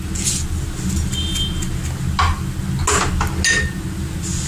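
Metal spoon clinking against a glass mixing bowl as mashed potato dough is stirred. There are three sharp clinks with a short ring, a little over half a second apart, in the second half.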